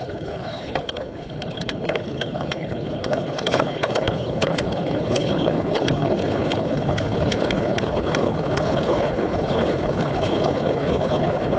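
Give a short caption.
Bicycle rolling along a road with wind buffeting the microphone.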